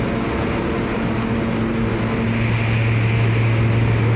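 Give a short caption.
New York City subway train running.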